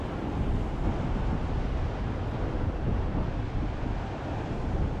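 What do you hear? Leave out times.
Ocean surf washing in a steady rush, with wind buffeting the microphone.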